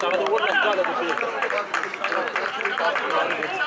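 Men's voices talking indistinctly, with scattered short clicks.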